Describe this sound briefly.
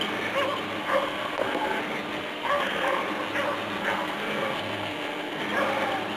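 A Belgian Tervuren avalanche search dog barking and whining in short, repeated calls, the way a rescue dog signals a find in the snow.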